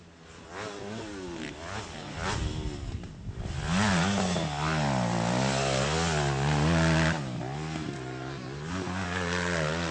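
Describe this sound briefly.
Motocross dirt bike engines revving hard as bikes ride the dirt track, their pitch rising and falling again and again with the throttle and gear changes.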